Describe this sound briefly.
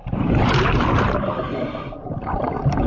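Scuba regulator breathing underwater.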